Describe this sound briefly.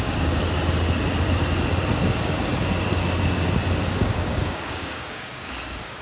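Caterpillar D6R XL crawler bulldozer working.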